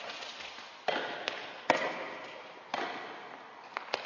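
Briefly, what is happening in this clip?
Children's tennis balls being hit back and forth with junior racquets and bouncing on the court.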